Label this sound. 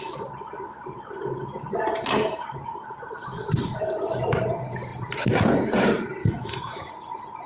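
dishes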